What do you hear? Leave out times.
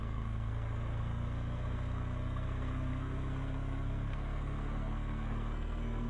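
BMW R1200GS Adventure's boxer-twin engine running under way, heard through a microphone inside the rider's helmet.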